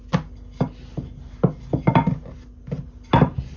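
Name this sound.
kitchen utensil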